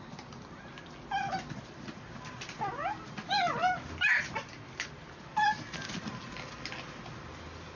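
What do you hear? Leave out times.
Chihuahuas giving short, high-pitched barks and yips here and there, about a dozen in all, some coming in quick pairs and threes.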